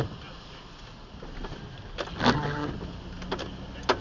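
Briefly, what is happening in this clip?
Low, steady hum of a car rolling slowly, heard from inside the cabin, with two short bits of a voice and a few sharp clicks.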